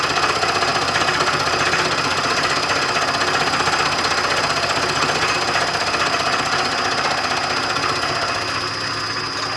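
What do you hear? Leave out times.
Milling machine cutting a metal handwheel with a two-flute high-speed steel end mill: a steady rattling cutting noise over the running spindle, with a thin steady high whine.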